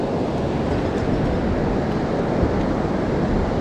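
Surf washing onto the beach: a steady rush of breaking waves.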